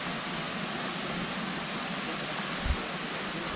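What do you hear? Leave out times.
Waterfall of about 40 m plunging over rock into its pool: a steady, even rushing of water.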